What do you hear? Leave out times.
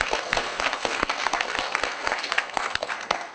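Audience applauding.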